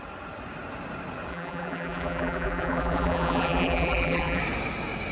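A road vehicle passing by, its tyre and engine noise building steadily to a peak about three and a half seconds in, then fading.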